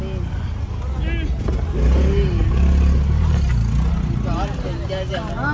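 Low rumble of a car driving on a rough dirt road, heard from inside the cabin, swelling louder about one and a half seconds in and easing off near the end. Voices talk in the car over it.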